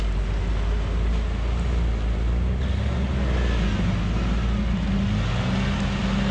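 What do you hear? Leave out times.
Off-road 4x4 engine running steadily under load, its note shifting a few times as the revs change.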